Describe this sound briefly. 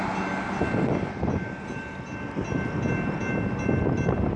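BNSF coal train's hopper cars rolling past close by, steel wheels clicking steadily over rail joints.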